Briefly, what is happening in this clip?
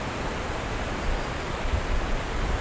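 Steady outdoor rushing noise with an uneven low rumble underneath, with no distinct events.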